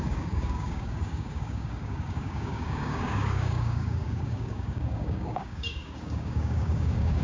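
Street traffic noise: motor vehicles running on a town street, with a steady low rumble and a sharp click about five and a half seconds in.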